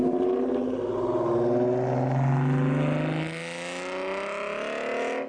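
Hyundai Genesis Coupe 3.8 V6 passing close by, then accelerating hard away down the road, its exhaust note climbing in pitch.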